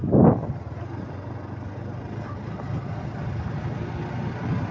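Motorcycle engine running with road and wind noise while riding, a steady low rumble that slowly grows louder. A brief louder burst comes about half a second in.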